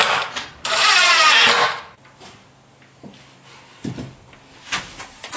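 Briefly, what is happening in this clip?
Cordless impact driver running two bursts, driving short screws through a metal table-pole base into a plywood tabletop.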